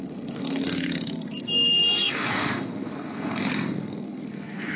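Motorcycles running past one after another, each pass swelling and fading. A horn honks once, for about half a second, just under two seconds in.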